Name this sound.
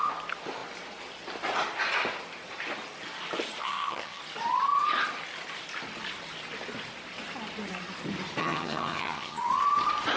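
whistled call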